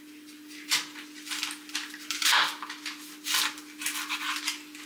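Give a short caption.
Kitchen clatter: dishes, pots and utensils knocking and clinking in irregular bursts over a steady hum.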